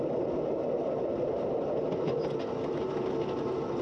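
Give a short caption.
A 7¼ inch gauge miniature mining locomotive running along the track: a steady drive whine with wheels clicking over the rail joints.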